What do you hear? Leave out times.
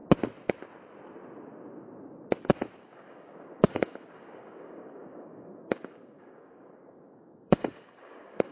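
A 25-shot, 1-inch (25 mm) consumer firework cake firing shot after shot.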